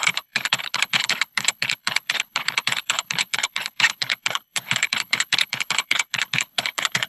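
Rapid keyboard typing: an irregular run of sharp keystroke clicks, several a second, with short pauses about half a second in and again about four and a half seconds in.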